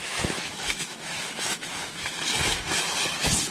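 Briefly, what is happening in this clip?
Nylon fabric rustling and scraping as a sleeping bag's stuff sack is handled and its drawstring worked loose.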